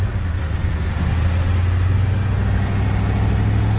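Steady drone of a road vehicle driving at speed, heard from inside the cabin: a low engine and drivetrain hum over tyre and road noise.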